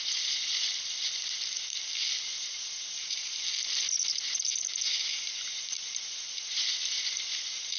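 Nitrile-gloved hands and a brush pressing resin-wet carbon fibre cloth into a mould: a sticky crackling and rustling with scattered small clicks, thickest about three and a half to four and a half seconds in.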